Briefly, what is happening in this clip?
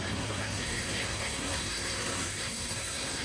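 Freight train of boxcars and tank cars rolling past close by: a steady, loud noise of wheels on rail with high wheel squeal.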